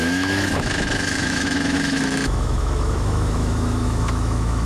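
The propeller engine of a self-launching glider, just started. It revs up and down in the first second, then runs steadily. About halfway through it changes to a deeper, slightly louder steady drone as power comes up for the takeoff roll on grass.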